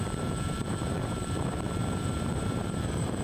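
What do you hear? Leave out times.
Onboard sound of a FunJet foam FPV model plane in flight: its brushless electric motor and propeller whine, the pitch stepping up and down with the throttle, over heavy wind rush on the microphone, with a constant thin high tone.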